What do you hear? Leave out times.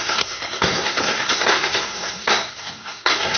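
Irregular sharp clicks over a light, rattling clatter.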